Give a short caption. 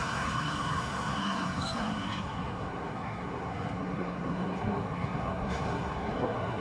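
Caltrain bi-level commuter train at the platform with a steady low hum.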